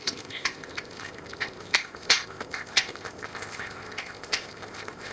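A metal spoon stirring thick, creamy curry gravy in a steel pan: wet slopping of the sauce, with a dozen or so irregular sharp clinks of the spoon against the pan.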